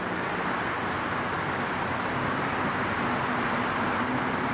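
Steady wash of city traffic noise, with a faint low hum running under it.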